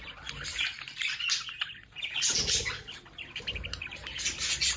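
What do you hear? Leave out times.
Budgerigars chirping and warbling almost without a break, a flock's chatter, with a few low thuds.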